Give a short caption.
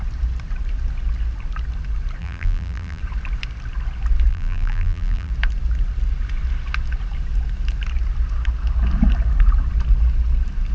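Underwater ambience heard from below the surface.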